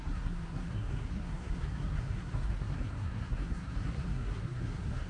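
A steady low rumble with a fainter hiss above it and no distinct events.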